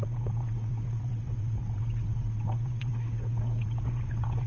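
Muffled underwater sound picked up by a submerged camera: a steady low hum with scattered small clicks and pops.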